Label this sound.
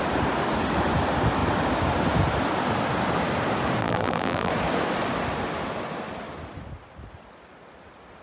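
river rapid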